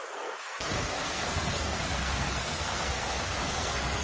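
Small waterfall pouring into a lily pond: steady rushing, splashing water that starts abruptly about half a second in, after a softer hiss.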